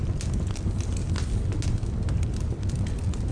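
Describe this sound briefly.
Soft, irregular crackling: many small pops and clicks at uneven intervals over a low steady rumble.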